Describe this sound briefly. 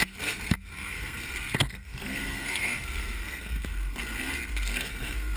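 Dirt bike engine running under load, revving up and down with the throttle as the bike is ridden over rough trail. The audio cuts out for an instant a few times.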